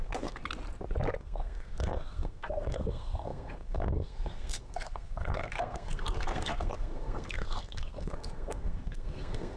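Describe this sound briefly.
Close-miked eating sounds: a continuous run of crisp crunching, biting and chewing, as the coloured contents of syringe-shaped tubes are pushed into the mouth and eaten.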